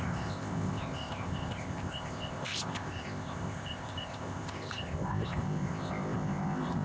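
Outdoor ambience: small birds chirping in short, repeated notes over a steady low rumble, which grows louder about five seconds in. A brief hiss sounds about three seconds in.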